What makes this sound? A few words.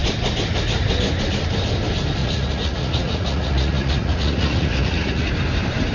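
steam train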